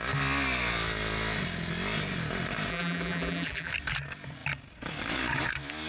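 Yamaha YFZ450R quad's single-cylinder four-stroke engine revving up and down under throttle. Sharp clattering knocks come about three and a half to four seconds in and again near the end, as a branch scrapes across the quad.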